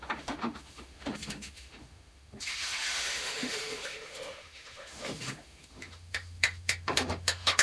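A gush of running or splashing water for about two and a half seconds, starting about two and a half seconds in, followed by a run of sharp clicks and knocks near the end.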